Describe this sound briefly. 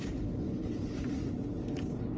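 A cat crunching dry kibble: a scatter of small, sharp crunches and clicks over a steady low hum.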